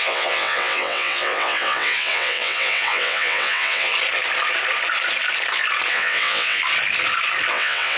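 Bone-in beef frying in very hot oil in a cast-iron kazan: a steady, vigorous sizzle from the moment the meat goes into the heated oil to start browning.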